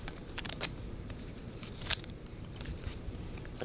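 Glossy trading cards being handled and shuffled through a stack by hand, with a series of short sharp card snaps and slides, the loudest about two seconds in.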